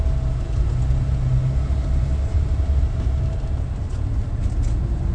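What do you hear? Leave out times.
Scania K440 double-decker coach's diesel engine running under way, heard from inside the passenger cabin as a steady low drone, with scattered light rattles and clicks from the body.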